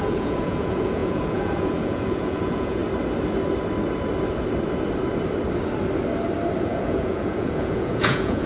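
Inside a New York City #7 subway car on the move: the car's steady rumble and rail noise, with one sharp clack about eight seconds in.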